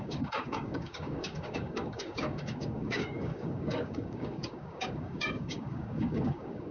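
Hand tools clinking and knocking against metal in a van's engine bay: a run of sharp clicks, with louder clanks about half a second in, around two and a half seconds in and past four and a half seconds in. A low cooing carries on in the background.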